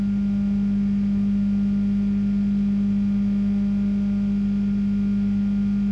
Sound effects > Objects / House appliances
Personal battery powered fan - 1
Subject : A small personal usb c battery powered fan. 4 Bladed about 5cm blade to blade. Date YMD : 2025 July 23 Early morning. Location : France indoors. Sennheiser MKE600 with stock windcover P48, no filter. Weather : Processing : Trimmed and normalised in Audacity.
4-blade, air, buzz, Fan, FR-AV2, hum, humm, Hypercardioid, MKE-600, MKE600, near, noise, Sennheiser, Shotgun-mic, Shotgun-microphone, Single-mic-mono, Tascam